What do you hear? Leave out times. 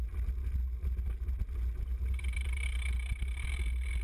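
Cyclocross bike ridden hard, heard from a handlebar-mounted camera. There is a constant loud low rumble of wind buffeting and frame vibration, with tyres crunching over leaves and gravel in several louder patches and a few sharp knocks from bumps.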